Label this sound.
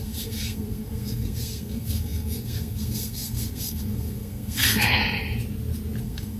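breathing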